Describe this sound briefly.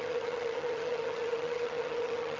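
A steady, unchanging hum at one mid pitch over a soft hiss.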